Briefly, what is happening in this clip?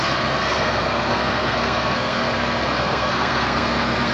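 Heavy diesel engine running steadily.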